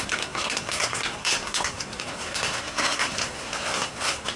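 Crinkly snack chip bag being opened and handled by hand, making quick irregular crackles and rustles.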